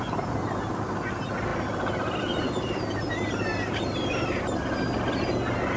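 A flock of gulls calling, many short overlapping cries, over a steady low hum.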